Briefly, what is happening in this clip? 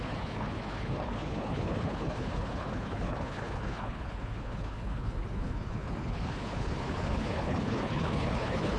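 Ocean surf breaking and washing up a sandy beach, swelling and easing as waves come in, with a low wind rumble on the microphone.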